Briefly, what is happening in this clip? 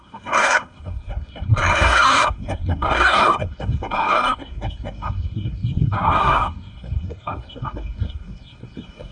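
A rooster held by hand just after being caponized, squawking loudly.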